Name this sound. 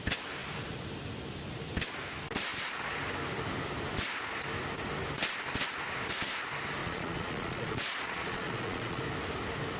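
rifle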